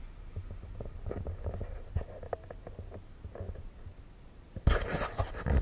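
Handling noise from a camera carried by someone walking: faint rustles and clicks, then about five seconds in a loud knock, a short burst of rubbing and a sharp click.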